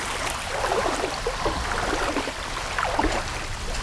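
Small ripples lapping and splashing irregularly against a kayak's hull and the sandy shallows, over a steady low rumble.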